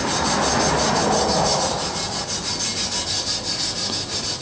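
Copper scouring pad rubbed lightly back and forth over the wet chromed steel tubes of a bicycle frame, a steady rough scratching in quick, even strokes as it scrubs surface rust spots off the chrome.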